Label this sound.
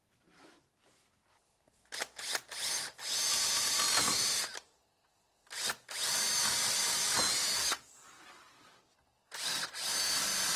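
power drill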